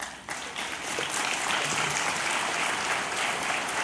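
An audience applauding, many hands clapping in a steady, dense patter.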